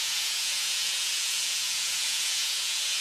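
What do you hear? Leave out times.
Gas blowtorch burning with a steady hiss, its flame held on a sand-filled steel exhaust pipe to heat it for bending.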